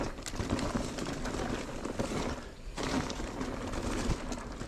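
Mountain bike riding a dry, loose dirt trail: the tyres rolling over dirt and rocks and the bike rattling with frequent sharp knocks, easing off briefly just before 3 seconds in.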